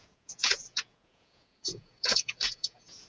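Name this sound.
desk handling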